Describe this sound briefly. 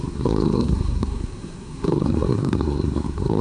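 A domestic cat purring close by.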